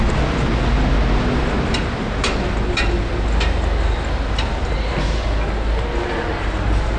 Ascolto il tuo cuore, città. I listen to your heart, city. Several Chapters **SCROLL DOWN FOR ALL RECORDINGS - “La flânerie après quatre mois aux temps du COVID19”: Soundwalk
“La flânerie après quatre mois aux temps du COVID19”: Soundwalk
Chapter CXVI of Ascolto il tuo cuore, città. I listen to your heart, city
Friday, July 10th, 2020. Walking in the movida district of San Salvario, Turin; four months after the first soundwalk during the night of closure by the law of all the public places (at 6 p.m.: March, 10th) due to the epidemic of COVID19.
Start at 10:21 p.m., end at h. 10:59 p.m. duration of recording 38’19''
As binaural recording is suggested headphones listening.
The entire path is associated with a synchronized GPS track recorded in the (kml, gpx, kmz) files downloadable here:
Go to Chapter I, March 10th start at 7:31 p.m., end at h. 8:13 p.m. duration of recording 40'45''. Different hour but same sun-time as on March 10th sunset was at 6:27 p.m., today, July 10th is at 9:17 p.m.